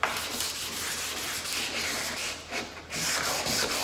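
Wet-sanding a plastic headlight lens by hand with 400-grit sandpaper: quick back-and-forth scraping strokes that start a moment in, pause briefly about three seconds in, then pick up again. The grit is cutting away the yellowed, oxidized surface of the lens.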